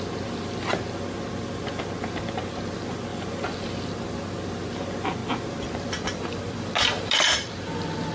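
A knife cutting a slice of white bread on a plastic cutting board, with a few faint ticks, over a steady low hum. A little after six and a half seconds in come two short, louder clatters as the knife is set down on the board.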